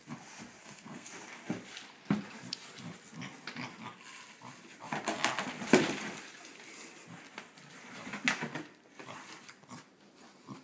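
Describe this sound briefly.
Pot-bellied pig snuffling as it noses and shoves a cardboard box, the cardboard scraping and knocking in irregular bursts.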